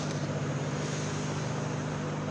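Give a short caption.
Handheld hot air gun running steadily, its fan blowing with a constant hum and airy hiss as it heats a thinner-soaked chip on a motherboard.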